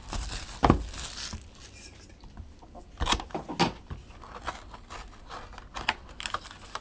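Plastic wrapper being torn and peeled off a 2022 Classics Premium Edition football card box, a dense crinkly rustle with a sharp click about half a second in. After that, scattered short taps and rustles as the cardboard box is opened and handled.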